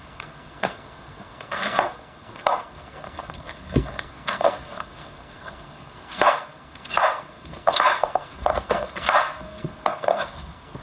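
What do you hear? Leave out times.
Chef's knife chopping peeled raw potatoes on a wooden cutting board, an irregular series of sharp knocks as the blade strikes the board.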